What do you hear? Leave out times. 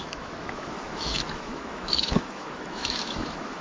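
River current rushing steadily.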